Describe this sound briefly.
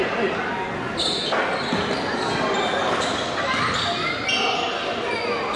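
Live basketball game in an echoing gym: the ball bouncing on the hardwood and sneakers squeaking, over a steady mix of voices from players and spectators.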